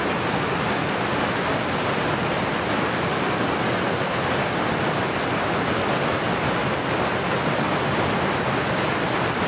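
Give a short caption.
Roaring River's whitewater pouring down the Alluvial Fan waterfall over large boulders.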